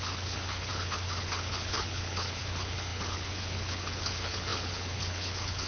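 Scissors cutting paper: faint, irregular snipping clicks over a steady low hum.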